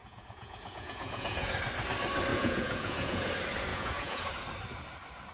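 EN57 electric multiple unit passing close by, its rumble and the clatter of its wheels on the rails swelling to a peak about two and a half seconds in, then fading as it draws away.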